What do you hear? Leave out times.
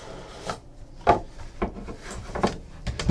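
Cardboard trading-card box being cut open with a box cutter and its lid lifted off: scattered knocks, taps and scraping of cardboard.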